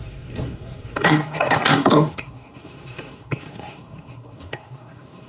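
Nonstick metal cooking pots clinking and knocking as they are handled and wiped dry with a cloth towel. There is a quick cluster of knocks about a second in, then a few light taps.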